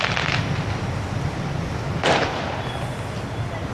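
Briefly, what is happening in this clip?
Fireworks going off overhead.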